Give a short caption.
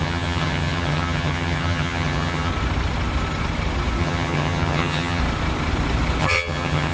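Heavy diesel engines of mining trucks and excavators running steadily with a deep rumble.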